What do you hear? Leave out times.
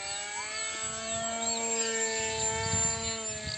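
Whine of an RC foam jet's 2217 2200kV brushless motor and 6×5.3" pusher propeller in flight.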